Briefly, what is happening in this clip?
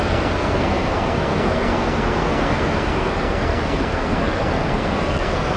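Steady wash of surf on a beach mixed with wind on the microphone.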